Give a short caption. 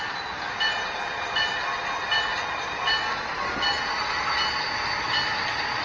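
Sound decoder of a model diesel locomotive, heard through its small speaker.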